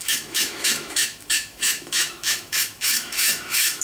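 Wilkinson Sword twist-to-open double-edge safety razor with a Dorco Titan blade scraping through lathered stubble on the cheek, in short rasping strokes, about three a second.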